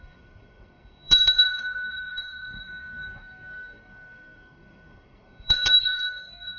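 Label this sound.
bell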